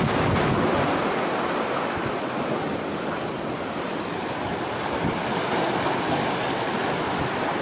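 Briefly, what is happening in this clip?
Sea waves washing with wind buffeting the microphone.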